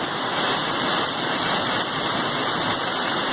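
Heavy summer-storm rain pouring down steadily, a dense, even rush of sound.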